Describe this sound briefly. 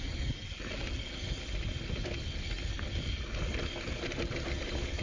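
Mountain bike riding down a dirt singletrack, heard from the bike itself. The rear freehub's ratchet buzzes as the rider coasts, over tyre-on-dirt noise, drivetrain rattle and a low wind rumble on the mic.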